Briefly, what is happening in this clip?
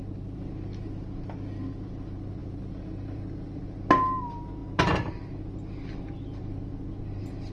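Kitchen utensils knocking under a low steady hum.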